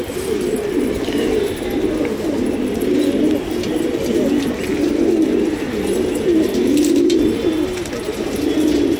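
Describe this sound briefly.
Domestic pigeons cooing, several birds overlapping in a continuous low burbling warble: courtship cooing of pigeons in breeding mood, one displaying with its wings spread.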